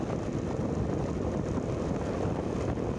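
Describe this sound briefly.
Steady wind rumble on the microphone and road noise from riding along a road in an open vehicle. The rumble holds even throughout, with no clear engine note standing out.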